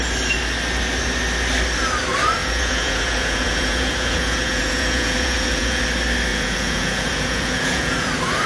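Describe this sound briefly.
Steady mechanical hum of a powered-up CNC lathe installation.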